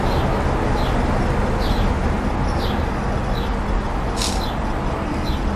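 Small birds chirping out of sight: short, high chirps that drop in pitch, about one every second, over steady low background noise.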